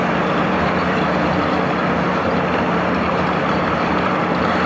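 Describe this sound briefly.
Steady fast-food restaurant background noise.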